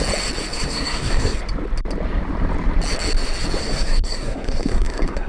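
Wind buffeting the microphone and water rushing past the hull, over the steady low hum of a charter fishing boat's engine while trolling.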